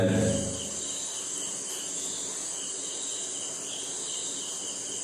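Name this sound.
voice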